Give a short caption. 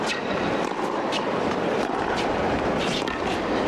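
Tennis rally on a hard court in a stadium.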